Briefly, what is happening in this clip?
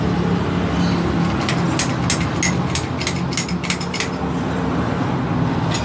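Metal clinks as a motorcycle rear monoshock is reassembled in a spring compressor.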